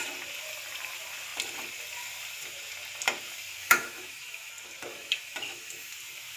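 Pal cake pieces deep-frying in oil in a metal kadai, a steady sizzle, while a perforated metal spatula turns them, clicking and scraping against the pan several times; the sharpest click comes about three and a half seconds in.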